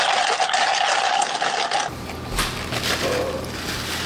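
A rapid, dense rattle with a steady mid-pitched tone under it, from an inserted meme clip, cutting off suddenly about two seconds in; after it, only quiet room sound.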